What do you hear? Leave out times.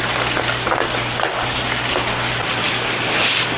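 Clear plastic lids being pressed and clicked onto black plastic take-out bowls.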